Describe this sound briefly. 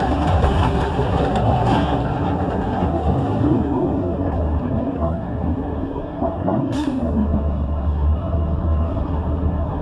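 Cabin noise of a NABI 45C transit bus under way: its Cummins Westport ISL G natural-gas engine, Allison automatic transmission and road noise run steadily.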